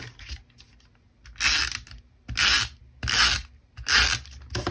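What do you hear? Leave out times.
Adhesive tape runner (a snail-type runner) pulled across card stock in short strokes, each a brief scratchy, ratcheting zip.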